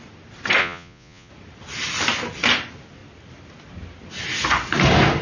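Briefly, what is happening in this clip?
Paper handling: short rustles and a sharp flick as a textbook page is turned and papers are shifted.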